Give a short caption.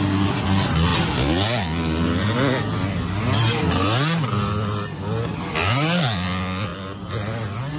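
Dirt bike engines racing on a motocross track, revving hard and falling back again and again as the bikes accelerate and shift.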